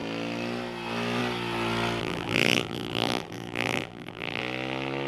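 A small single-cylinder Honda CG Start motorcycle engine revving high through a wheelie. The pitch wavers and dips briefly a few times as the rider works the throttle, with the revs cutting at the limiter.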